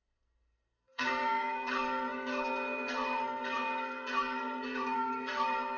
SBG, Iglesia - El Campaner de St. Bartomeu
Josep 'Pepet' Baulenas, campaner de Sant Bartomeu durante casi cincuenta años, regresa al campanario para tratar de reproducir algunos de los repiques tradicionales.
1 August, 10:00